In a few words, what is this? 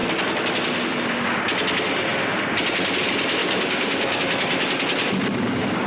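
machine gun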